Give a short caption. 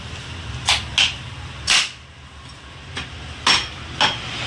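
Heavy butcher's cleaver chopping goat meat and bone on a wooden stump chopping block.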